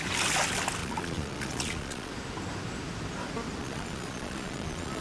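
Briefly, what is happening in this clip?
Brown bear splashing and sloshing water in a stone trough.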